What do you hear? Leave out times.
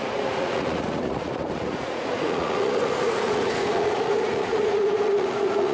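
Tobu 20050-series electric commuter train pulling in and braking to a stop.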